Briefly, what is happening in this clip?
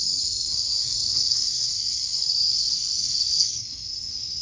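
Steam whistle on a spirit-fired Falk tinplate live-steam locomotive, blown by hand.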